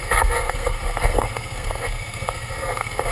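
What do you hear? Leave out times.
Polaris ATV engine idling, a low steady rumble, with short irregular bursts of noise over it.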